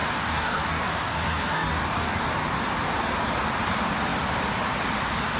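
Steady hum of distant city road traffic: a continuous low rumble with a hiss over it.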